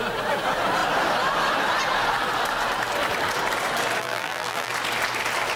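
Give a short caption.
Studio audience laughing and applauding without a break.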